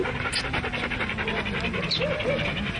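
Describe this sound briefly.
Greyhound-type sighthounds panting quickly and evenly.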